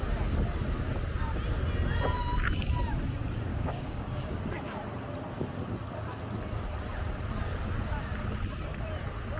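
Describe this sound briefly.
Parade street sound.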